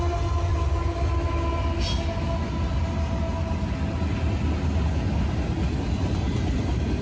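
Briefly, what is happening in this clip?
Canadian National freight train led by two GE diesel locomotives (an ES44AC and an ET44AC) approaching and passing.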